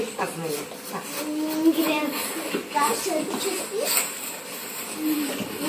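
Young children's voices chattering and calling out, fairly quiet, with short scattered utterances and no clear words.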